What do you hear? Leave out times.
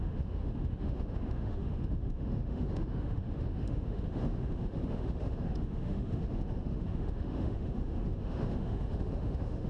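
Wind buffeting a helmet-mounted camera's microphone as a mountain bike descends a dirt and gravel road at speed, with tyre rumble and faint clicks and rattles from the bike over the rough surface.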